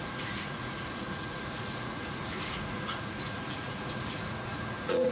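Batter-coated donut holes deep-frying in a pan of hot oil: a steady sizzling hiss with faint crackles. About four and a half seconds in, a sudden clank with a short ring, a utensil knocking against cookware.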